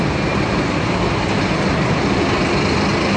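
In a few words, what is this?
bus engine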